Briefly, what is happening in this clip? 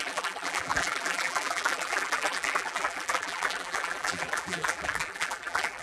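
An audience of men applauding, many hands clapping together.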